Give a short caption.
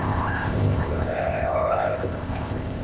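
Fairground crowd.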